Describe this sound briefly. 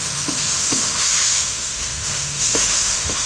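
Chicken and broccoli stir-fry sizzling in a hot round-bottom wok, with a steady hiss, while a metal spatula scrapes and clanks against the wok again and again as the food is stirred.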